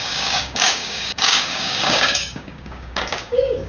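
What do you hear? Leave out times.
Irregular metallic clanks and clicks of hand tools, sockets and bolts being picked up and set down on and around a manual transmission case.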